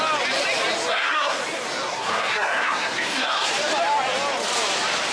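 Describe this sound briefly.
A crowd of many voices talking and shouting over one another, loud and continuous, with no single voice standing out.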